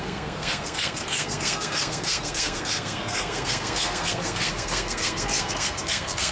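Long hair of a mannequin training head being wetted and worked by hand: a quick, even run of short scratchy strokes, about four to five a second.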